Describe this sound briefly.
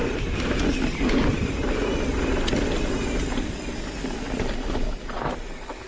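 Mountain bike riding dirt singletrack: tyres rolling and rattling over the trail with wind noise on the camera microphone.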